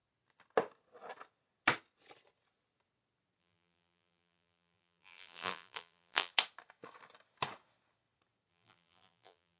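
Plastic Blu-ray case being handled and snapped open and shut: two sharp plastic clicks early on, then a quick run of clicks and rattles with some rustle, and a few faint ticks near the end.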